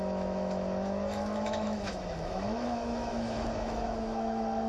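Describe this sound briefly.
Rallycross car's engine heard from inside the cockpit, its pitch rising and falling repeatedly as the driver accelerates, lifts and shifts through the corners.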